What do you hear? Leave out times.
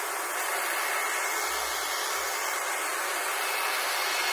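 Titan long-reach hedge trimmer running steadily as its blades cut the top of a hedge.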